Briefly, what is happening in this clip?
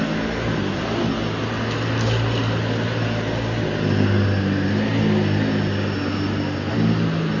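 Dyson upright vacuum cleaner running steadily while it is pushed back and forth over a thick area rug and carpet, its motor noise carrying a low hum that shifts slightly in pitch as it moves.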